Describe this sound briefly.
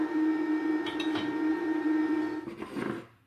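Electric welding on steel parts clamped in a bench vise: a steady crackling buzz for most of the first two-thirds.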